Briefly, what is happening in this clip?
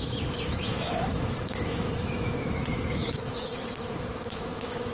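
Wood campfire crackling with scattered sharp pops, while songbirds sing short, repeated warbling phrases and a steady faint hum runs underneath.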